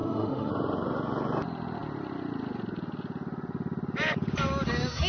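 Go-kart's small engine running as the kart drives. About a second in it drops to a slower, evenly pulsing run. Voices come in near the end.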